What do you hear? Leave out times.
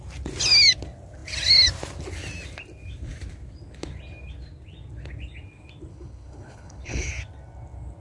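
Songbird calls.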